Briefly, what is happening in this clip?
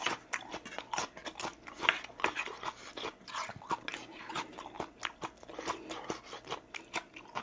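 Close-miked eating: a man chewing and slurping mouthfuls of kimchi ramen with rice and crunching on onion kimchi, with many small mouth clicks and a few longer slurps.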